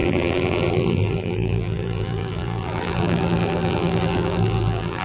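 Diesel truck engine running, its sound swelling louder and easing back twice.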